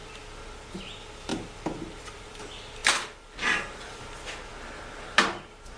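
Hands handling a rubber hydraulic hose and tools at a lift pump: a few light clicks, two rustling scrapes about two and a half seconds in, and a sharp knock about five seconds in, as a large cable cutter is brought onto the hose.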